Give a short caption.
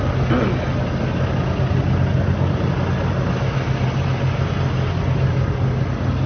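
Diesel engine idling steadily, a low even drone.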